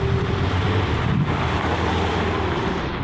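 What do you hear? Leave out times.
Car engine under hard acceleration on the street, with wind buffeting the microphone.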